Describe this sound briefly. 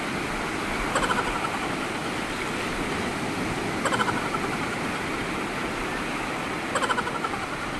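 Small lake waves breaking and washing steadily over a pebble shore.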